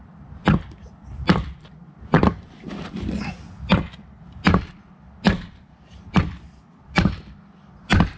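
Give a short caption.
Handled metal ingot mould banged face-down against a concrete paver to knock out a freshly cast aluminium ingot: a run of sharp metallic knocks.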